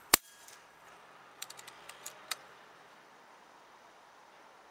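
A single shot from a short-barrelled 6.35 mm PCP air rifle: one sharp, loud crack about a third of a second in, which the shooter calls a fairly loud report for an air rifle. About a second later comes a quick run of five or six small mechanical clicks, the last one the loudest, as the rifle's action is worked.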